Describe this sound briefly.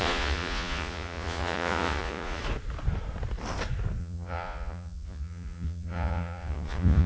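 Wind buffeting the action camera's microphone.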